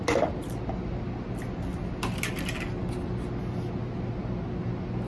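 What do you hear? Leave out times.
Scattered clicks and taps of plastic takeout containers and a fork being handled.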